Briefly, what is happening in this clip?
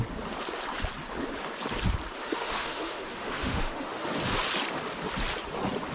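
Shallow stream water running steadily over rocks.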